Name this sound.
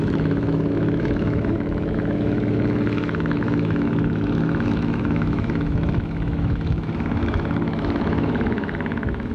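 engine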